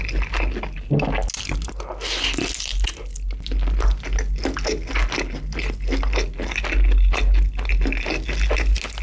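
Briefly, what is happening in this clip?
Close-miked chewing of a sauce-glazed grilled chicken drumstick, with wet smacks and irregular crunches from the mouth.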